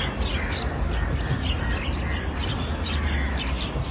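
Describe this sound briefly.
Many birds calling, in short calls repeated through the whole stretch, over a low rumble.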